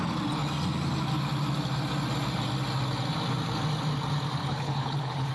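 Seven Marine 557 outboard engines, supercharged GM LSA V8s, running steadily: a low, even engine note with no change in revs.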